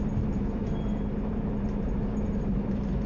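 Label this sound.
bus engine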